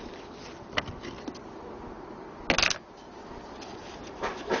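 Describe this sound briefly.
Cloth rustling and fingers scuffing close to the microphone as a fabric sample is handled.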